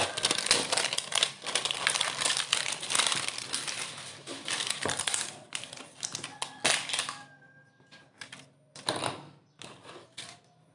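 Clear plastic shrink wrap on a smartphone box crinkling as it is handled, dense and loud for about seven seconds. After that come a few separate light taps of the cardboard boxes on a wooden table.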